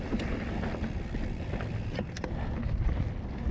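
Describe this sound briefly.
Mountain bike riding down a rough trail: wind rushing over the GoPro's microphone, with tyre noise and rattles and knocks from the bike over rocks.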